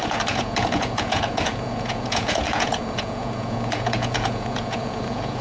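Computer keyboard typing in three quick bursts of keystrokes, over a steady low hum.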